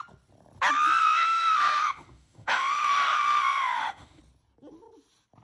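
Pug screaming while its nails are clipped. The end of one scream is followed by two long, steady, high-pitched screams of about a second and a half each.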